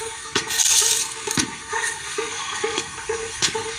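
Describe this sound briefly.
Fertilizer granules flung by hand from a bowl, pattering and rustling onto red napier grass and the dry ground.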